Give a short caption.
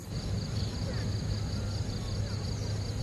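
Rural outdoor ambience.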